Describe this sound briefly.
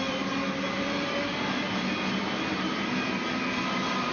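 Melbourne Metro suburban electric train running along the platform, with steady rail noise from its wheels and a motor whine that slowly rises in pitch.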